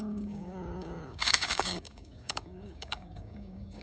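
A kitten growling low and steadily while eating raw fish, with a burst of crunching about one and a half seconds in as it bites into the fish, then a few single clicks.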